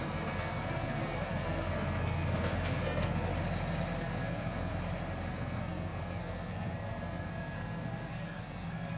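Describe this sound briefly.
New Holland TJ375 tractor's Cummins QSX15 14.9-litre six-cylinder diesel running as the tractor drives across the yard.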